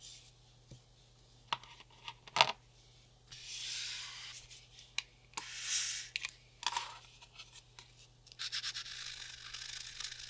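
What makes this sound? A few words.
tape peeling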